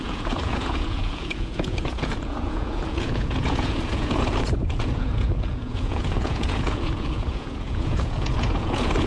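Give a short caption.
Santa Cruz mountain bike riding fast down a dirt singletrack. Wind buffets the microphone over the rumble of tyres on dirt, with frequent knocks and rattles as the bike goes over bumps.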